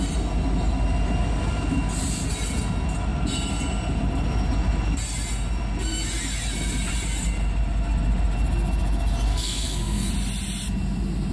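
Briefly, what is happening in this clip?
Norfolk Southern diesel locomotives running past at low speed, their engines giving a heavy, steady rumble.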